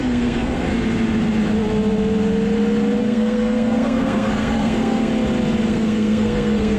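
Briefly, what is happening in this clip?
Sport motorcycle engine running hard at a steady road speed.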